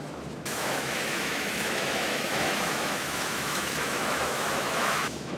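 A loud, even rush of spraying water switches on under a second in and cuts off suddenly about five seconds in, over a steady low machine hum.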